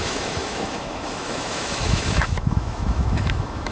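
Wind hiss and rumble on the microphone, with one sharp knock about two and a half seconds in and two fainter clicks near the end.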